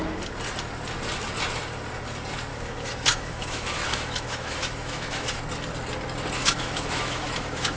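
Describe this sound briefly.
Diesel engine of an RK37 compact tractor running steadily, heard up close.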